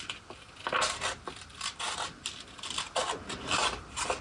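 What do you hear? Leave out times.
Scissors snipping paper, cutting around the printed design of a paper label: faint, short snips in irregular clusters with pauses between them.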